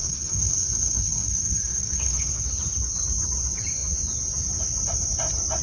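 Steady high-pitched drone of an outdoor insect chorus, with a few faint light taps in the second half.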